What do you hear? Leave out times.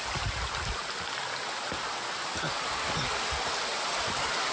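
Small mountain stream running and splashing over rocks, growing steadily louder.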